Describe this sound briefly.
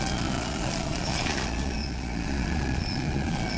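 Peterbilt 320 garbage truck's diesel engine running as its Amrep Octo automated side-loader arm works off the hydraulics. The engine pitch rises and falls several times, and there are a few metallic knocks from the arm and cart, with air-brake hiss.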